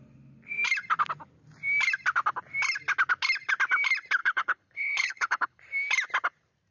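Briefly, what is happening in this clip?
White francolin (white teetar) calling.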